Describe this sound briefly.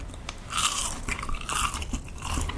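Close-miked chewing of crispy deep-fried rice cakes (tteok).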